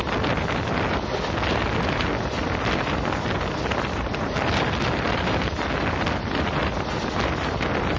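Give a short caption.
Wind buffeting the microphone held out of a moving passenger train, over the steady running noise of the coaches on the rails.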